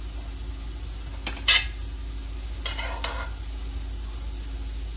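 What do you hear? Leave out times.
Kitchen handling of metal tongs and a pan of cooked topping.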